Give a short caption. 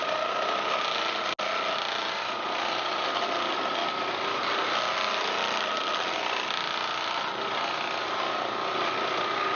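Percussive massage gun running steadily, its motor holding one even whine.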